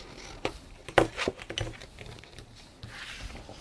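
A folded cardstock card being creased with a bone folder and handled on a desk. There are a few light taps and scrapes, the sharpest about a second in, then a short sliding scrape of card near the end.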